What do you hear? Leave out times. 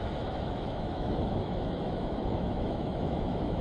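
Ocean surf breaking and washing over a rock ledge, a steady rushing noise, with wind buffeting the microphone.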